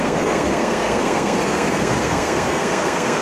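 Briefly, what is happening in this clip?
Creek rapids rushing steadily over rocks, close by.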